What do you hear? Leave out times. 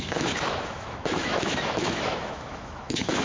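Exclusive Fireworks' Dragon's Fury 66-shot firework cake firing, a continuous rapid string of launch bangs and bursting shots with no pause.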